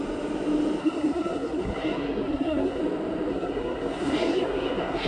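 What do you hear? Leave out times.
An R160 subway train pulling out of the station.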